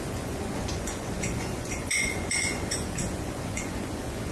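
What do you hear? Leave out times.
Metal fork clinking and scraping against a ceramic plate while picking up salad.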